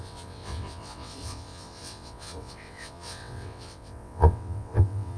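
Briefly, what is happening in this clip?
Gear and handling noise on a fishing boat as an angler fights and lands a bream: scattered clicks and knocks.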